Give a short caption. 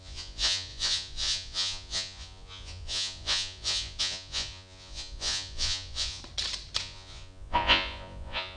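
A deck of cards being shuffled by hand.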